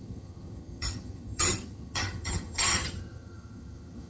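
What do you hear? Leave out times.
Tableware being set down on a hard countertop.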